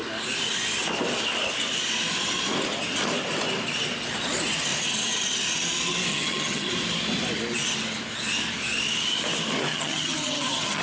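Electric radio-controlled monster trucks running flat out side by side, their motors and gearboxes giving a steady high-pitched whine.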